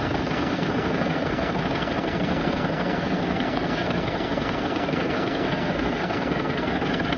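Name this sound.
steam locomotive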